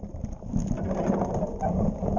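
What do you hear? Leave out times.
Mountain bike rattling and knocking over a rough, root-covered trail at speed, heard through a handlebar-mounted camera: continuous tyre rumble with quick clatters from the frame and chain.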